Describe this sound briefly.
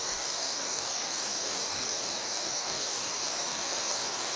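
River rapids rushing over marble rocks, a steady broad rush of water.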